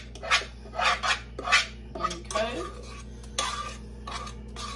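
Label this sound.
bowl scraping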